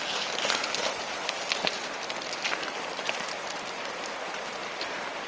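Light rain falling: a steady hiss with many small, irregular ticks of drops.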